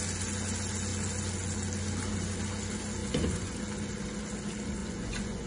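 Sausage and onion frying in a pot, a steady sizzle, as cooked white beans with their cooking liquid go into the hot fat, with one light knock about three and a half seconds in.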